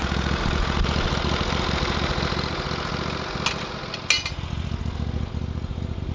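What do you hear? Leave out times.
Portable bandsaw sawmill (Norwood LumberPro HD36) running with its gas engine at a steady pitch while the blade cuts through a pine cant, heard in several spliced stretches.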